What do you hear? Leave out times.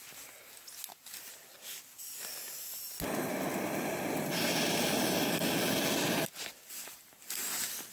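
Fire burning a plastic rain suit: a steady rushing of flame that comes in several stretches, each starting and stopping abruptly.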